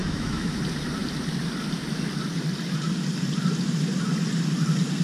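Shallow forest stream trickling and flowing steadily over rocks, with a few faint high chirps through it.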